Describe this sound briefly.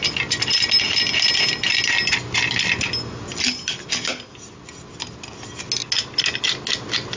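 Steel parts of a folding shovel clicking and clinking as its head and securing nut are worked.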